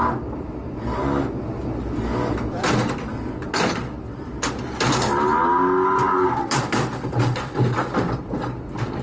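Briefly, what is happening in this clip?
A weaned calf bawling in a cattle squeeze chute.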